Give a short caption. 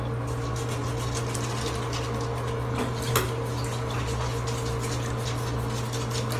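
Small splashes and drips of guinea pigs moving about in shallow bathwater, about a dozen short separate splashes with a few louder ones, over a steady background hum.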